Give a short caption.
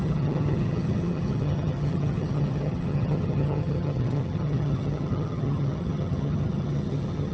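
Cabin sound of a New Flyer DE60LFR diesel-electric hybrid articulated bus under way: a steady low drone of drivetrain and road noise, with the engine note swelling and easing several times as the bus moves.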